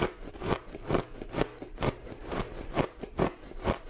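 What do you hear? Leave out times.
Shaved ice being chewed close to a clip-on microphone.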